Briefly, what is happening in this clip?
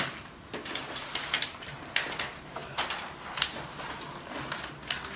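Large sheet of smart film crackling and rustling as it is unrolled and pressed by hand against a glass door, with irregular sharp crackles.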